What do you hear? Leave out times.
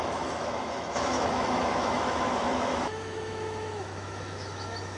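Czech class 854 diesel railcar running into the station, a loud steady rumble of engine and running gear.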